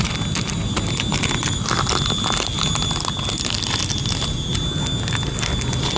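Small plastic sachet of powder crinkling and crackling irregularly as it is torn open and handled. A faint steady high tone runs underneath.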